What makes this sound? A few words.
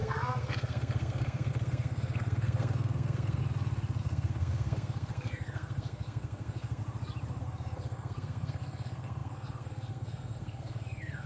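engine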